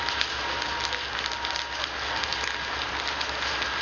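Dry grass and pine litter burning in a forest fire: a steady crackle of many small snaps over a low rumble.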